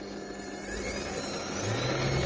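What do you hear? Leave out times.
Proxxon PD 250 mini lathe's motor and spindle running with a steady whine.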